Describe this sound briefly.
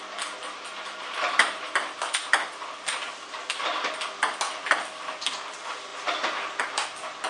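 Table tennis balls clicking in quick, irregular succession during a backhand robot drill: an iPong Master V300 table tennis robot fires balls that bounce on the table, are struck by the bat, and land on the far side. A faint steady hum sits underneath.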